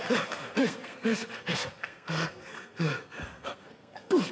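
Short breathy vocal sounds, gasps and chuckling, coming one after another about every half second, with a brief lull around four seconds in.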